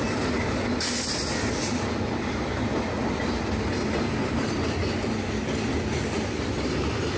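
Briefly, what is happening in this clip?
Long loaded freight train of hopper wagons rolling steadily past, wheels clattering over the rail joints.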